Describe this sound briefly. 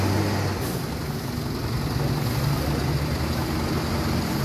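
Road traffic: a heavy vehicle's engine running steadily close by, with the general noise of passing vehicles.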